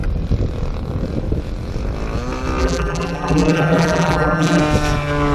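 Seagull Models Extra 260 radio-controlled aerobatic plane's motor and propeller droning in flight, with a low wind rumble on the microphone. Its tone comes in strongly about two seconds in, rising in pitch and growing louder as the plane closes in, then sinks slightly near the end.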